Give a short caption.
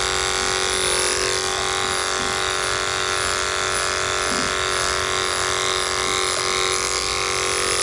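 Electric dog-grooming clippers running steadily with a constant buzz as the blade shaves through a dog's thick curly coat.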